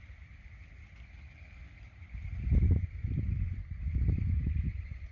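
Irregular low rumbling gusts of wind buffeting the microphone, loudest from about two seconds in, over a faint steady high-pitched hum.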